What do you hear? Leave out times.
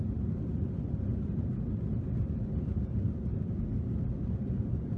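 Cabin noise inside an Airbus A321-200 on the ground: a steady low rumble of the jet engines and airframe, heard through the cabin.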